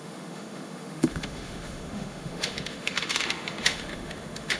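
A single knock about a second in, then a run of small, irregular crackling clicks as a puffy sticker is peeled off its plastic-backed sheet and handled.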